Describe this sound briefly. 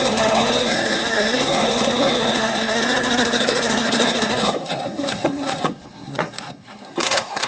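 Electric sewing machine running at speed, sewing a long straight-stitch seam in cotton, its motor whine rising in pitch as it gets going.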